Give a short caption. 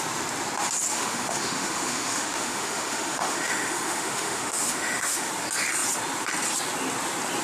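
Hand mixing a moist spice paste of ground poppy seed, coconut and mustard in a stainless steel plate: irregular clicks and scrapes of fingers against the metal over a steady hiss.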